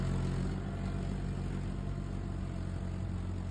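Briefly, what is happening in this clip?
Small engine of a homemade mini tractor running with a rapid, even chugging. After a cut, the small engine of a homemade mini combine harvester runs steadily.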